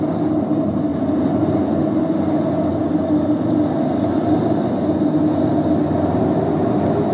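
Strong storm wind buffeting a phone's microphone over heavy surf breaking on rocks, with a steady low howl held throughout.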